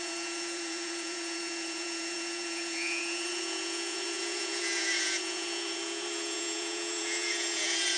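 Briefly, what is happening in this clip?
Cordless drill running steadily, spinning a rivet gun nose in its chuck, alongside a Dremel rotary tool whose whine rises and falls. About seven short hissing bursts come as the quarter-inch carbide burr cuts a domed radius into the spinning nose.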